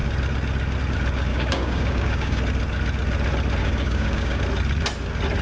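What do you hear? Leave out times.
1959 Chevy Viking tow truck's engine running steadily while the wrecker's winch drags a steel shipping container along the ground.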